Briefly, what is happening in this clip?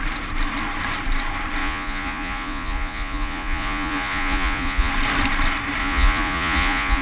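Downhill mountain bike rattling and clattering over a rocky, gravelly trail, heard from a helmet-mounted camera: a steady rush of wind on the microphone with irregular knocks as the wheels hit stones.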